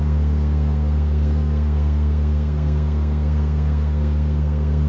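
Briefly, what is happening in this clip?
Small boat's outboard motor running steadily under way, a constant low engine drone with water and wind noise.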